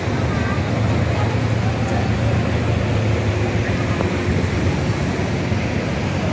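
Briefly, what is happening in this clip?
Steady low rumble of car engines idling and pulling away slowly in traffic, with indistinct voices in the background.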